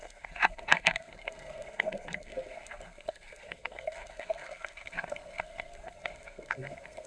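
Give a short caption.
Underwater sound picked up through a camera's waterproof housing.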